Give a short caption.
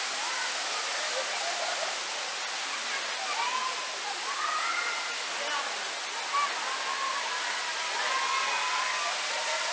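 Steady rush of a waterfall pouring into a rock pool, with a crowd of people chattering and calling out over it throughout.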